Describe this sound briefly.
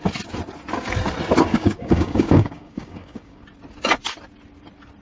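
Workshop handling sounds: scattered sharp clicks and knocks of tools and materials set down and moved on a workbench, over a low steady hum.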